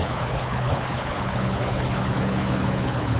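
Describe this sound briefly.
Outdoor river ambience.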